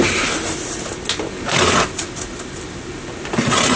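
A knife cutting the packing tape on a cardboard box: two short, sharp strokes about two seconds apart, with cardboard being handled in between.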